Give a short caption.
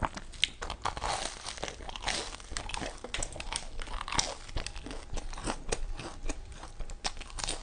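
Close-up mouth sounds of biting and chewing a crusty round filled bread: repeated crunching and crackling of the crust with wet chewing between bites.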